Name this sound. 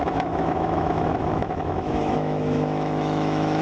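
car engine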